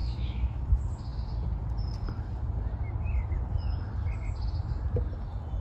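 Small birds chirping and calling in short, scattered phrases over a steady low rumble.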